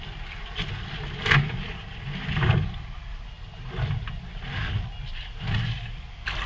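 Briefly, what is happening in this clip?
Shallow creek water splashing and gurgling around a scale RC rock crawler as it drives through the water, with irregular thumps and knocks.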